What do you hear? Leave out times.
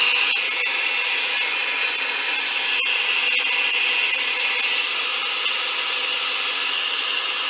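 Hand-held hot-air blow dryer running steadily: a rush of air with a steady high whine.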